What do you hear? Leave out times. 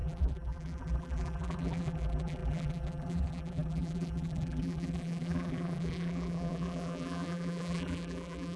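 Performance cars accelerating hard away one after another. The first is a Porsche 911 whose engine revs climb and drop back at each upshift; a classic Ford Mustang follows, and a dense low engine sound carries the latter half.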